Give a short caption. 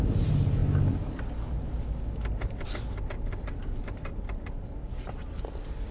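Vehicle engine and road noise inside the cabin while driving, a steady low rumble with scattered clicks and knocks.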